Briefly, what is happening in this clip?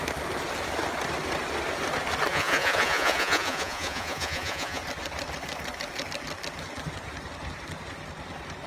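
LEGO train with a Power Functions motor running on plastic LEGO track: a steady whirr of the motor and gearing under a rapid rattle of wheels clicking over the rail joints.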